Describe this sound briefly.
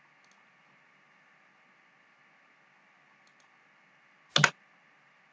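A few faint computer mouse clicks over a low steady hiss.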